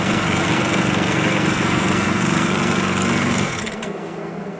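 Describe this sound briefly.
Race superbike's four-cylinder engine revved up from idle and held at a steady raised rpm for a scrutineering exhaust noise test.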